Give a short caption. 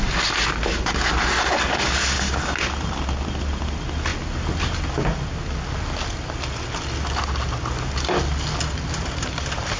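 Scattered clicks and knocks of a metal spoon against a stainless steel mixing bowl.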